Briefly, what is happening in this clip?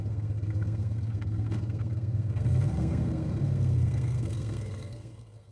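Chevrolet Chevelle SS V8 idling just after start-up.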